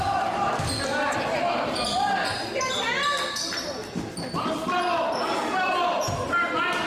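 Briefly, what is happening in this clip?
Basketball bouncing on a hardwood gym floor during live play, among players' and spectators' voices and shouts, echoing in the hall.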